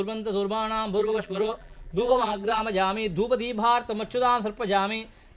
Pondicherry - Shri Vedapuriswarar Temple
Bénédiction
Puducherry, India, 1 May 2008